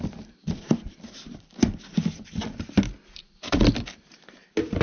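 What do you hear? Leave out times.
Tattoo-kit tools and supplies being handled and put away in a clear plastic storage tub: an irregular run of plastic knocks and clatters mixed with crinkling of wipes and paper towel, ending in one louder thunk.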